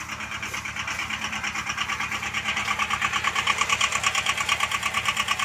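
A small engine running steadily, with a fast pulsing buzz that grows louder about two and a half seconds in.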